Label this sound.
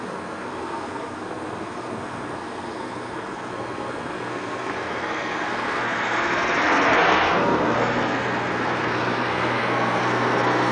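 vehicle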